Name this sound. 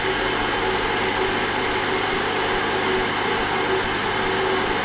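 room tone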